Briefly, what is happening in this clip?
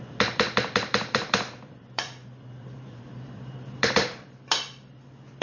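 A spatula knocking and scraping against a stainless steel mixing bowl and a round aluminium cake pan while the last of the cake batter is scraped out.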